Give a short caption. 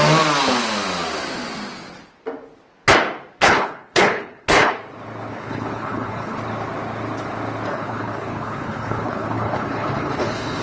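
Two-stroke chainsaw running and cutting through a timber beam, its engine note sinking as it is let off.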